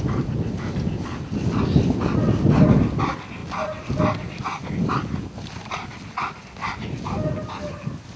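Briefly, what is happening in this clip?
A dog barking repeatedly in short calls with brief pauses between them, over wind rumbling on the microphone.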